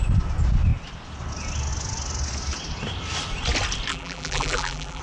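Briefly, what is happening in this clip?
Scattered knocks and scrapes of a knife and fish on a plastic folding table while tilapia are cleaned.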